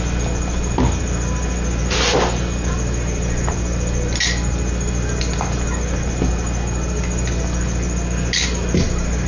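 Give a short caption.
A handful of soft taps and scrapes from cardboard trading-card boxes being opened and slid apart by hand, over a steady low hum with a faint high whine.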